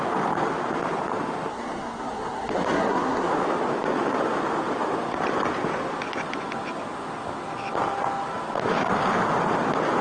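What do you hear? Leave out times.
Aerial fireworks shells bursting, heard from about a quarter mile off.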